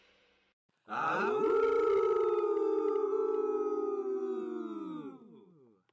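A pack of wolves howling together, several overlapping howls starting about half a second in, held level, then sliding down in pitch and fading out near the end.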